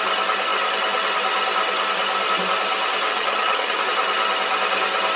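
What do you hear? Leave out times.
Metalworking lathe running steadily: a constant mechanical whine made of several steady tones over a hiss, unchanged throughout.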